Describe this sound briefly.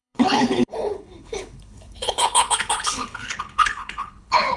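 A baby laughing in several high-pitched bursts.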